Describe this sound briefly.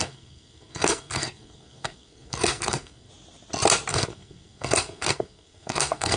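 Handheld pocket sewing machine, squeezed like a stapler, stitching through cardboard: first soft handling and rustling.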